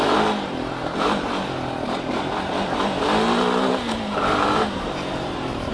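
Honda FourTrax 420 ATV's single-cylinder four-stroke engine revving up and down with the throttle while riding over rough grass, its pitch rising and falling several times.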